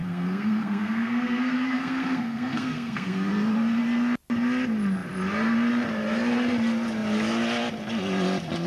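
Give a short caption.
Ford Sierra Cosworth rally cars' turbocharged four-cylinder engines running hard through a stage, the note held high.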